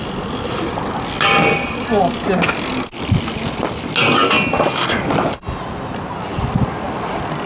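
BMX bike clanking and grinding on a steel rail: several sharp knocks and a metallic scrape that rings briefly, about three and a half seconds in, over a steady background hiss. The sound cuts out briefly twice.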